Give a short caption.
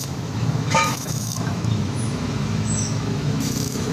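Arc welding with a stick electrode on steel: the arc crackles and sizzles over a steady low hum.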